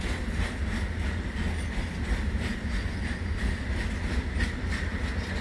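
Freight train of BTPN oil tank wagons rolling past, with a steady low rumble and irregular clicks as the wheels pass over rail joints.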